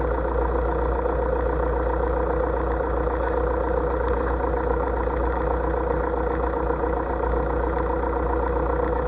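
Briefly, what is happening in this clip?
Single-engine light aircraft's engine idling steadily with the propeller turning, holding an even pitch.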